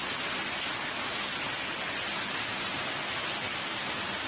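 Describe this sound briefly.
Steady rain falling, a dense even hiss.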